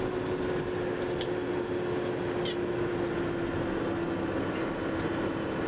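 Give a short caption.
Tour bus running along a wet road, heard from inside the cabin: a steady drone of engine and road noise with a whine that slowly drops in pitch.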